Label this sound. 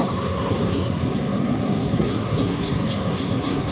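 bird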